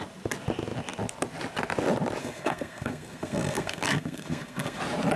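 Cardboard box being pried open by hand: irregular crackling, clicking and scraping of the cardboard flaps.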